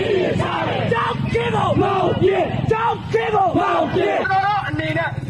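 A crowd of protesters shouting slogans together, a fast string of short chanted syllables.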